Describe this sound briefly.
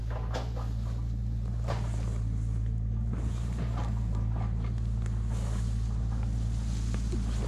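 An engine idling steadily, a constant low drone, under the swish and rustle of tall grass and footsteps as someone pushes through it on foot.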